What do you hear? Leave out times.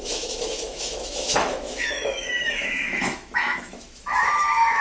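Noise-making toy ball playing recorded farm-animal calls: two stretches of animal sound.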